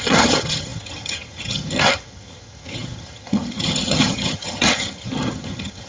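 Plastic packaging wrap crinkling and tearing as a package is cut and pulled open by hand: irregular crackles, the sharpest about half a second and one and a half seconds in.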